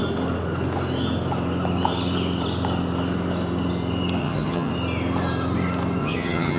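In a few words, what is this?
songbird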